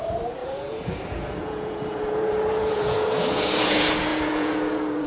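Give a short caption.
Swelling magical whoosh from a film soundtrack, building in loudness with rising gliding tones and a rushing hiss. Two steady droning tones are held underneath.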